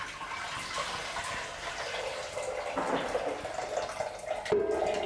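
Meat broth poured in a steady splashing stream from a metal pot through a metal strainer into another pot. A single sharp metallic knock sounds near the end.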